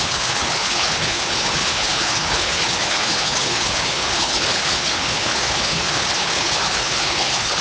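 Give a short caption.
Steady, even rushing noise, like falling water or hiss, with a faint low hum underneath.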